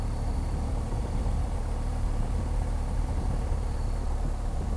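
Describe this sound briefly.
BMW R 1250 GS Adventure's boxer-twin engine running steadily under light load as the motorcycle climbs a gentle gravel uphill, with road and wind noise.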